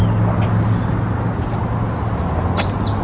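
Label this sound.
bird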